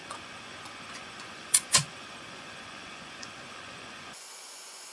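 Two sharp clicks about a quarter second apart, near two seconds in, with a few fainter ticks before and after, over the steady faint hiss of a webcam microphone.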